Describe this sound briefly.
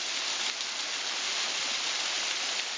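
Steady rushing of water from a small mossy waterfall and a fast, rocky forest river.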